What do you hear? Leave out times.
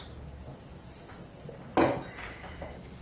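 Water dripping and splashing in a potter's slip-water bucket as a hand dips into it, among small clicks of tools.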